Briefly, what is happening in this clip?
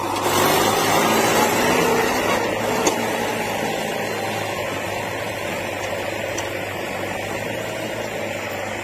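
Diesel engines of a JCB 3DX backhoe loader and a Mahindra 475 DI tractor running steadily while at work.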